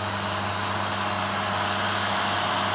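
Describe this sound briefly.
Fendt 930 Vario tractor's six-cylinder diesel engine working hard under load as it drags a weight-transfer pulling sled, growing louder as it comes near, with a high whine that slowly falls in pitch.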